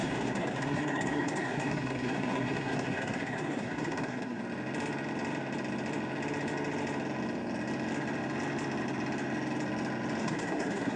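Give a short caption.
OBR 57cc full-mod twin-cylinder two-stroke engine on a 1/5-scale RC buggy running steadily at idle.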